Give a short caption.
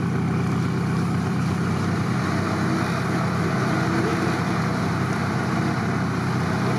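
Off-road 4x4's engine idling steadily in gear with no throttle, the vehicle bogged down in a swamp.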